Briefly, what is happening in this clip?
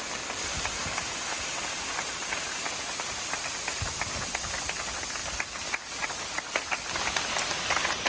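Hand-held red flares hissing as they burn.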